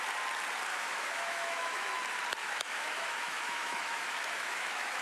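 A large congregation applauding steadily, with two sharp, louder sounds close together about halfway through.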